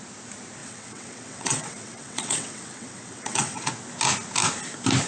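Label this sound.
computer keyboard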